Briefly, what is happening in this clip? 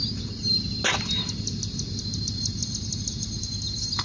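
Outdoor chirping of insects and birds.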